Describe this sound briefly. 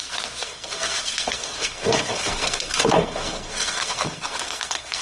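Irregular clinks and knocks of sheet-metal grill parts being handled, with crinkling of plastic packaging.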